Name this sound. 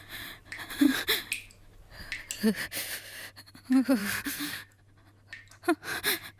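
gasping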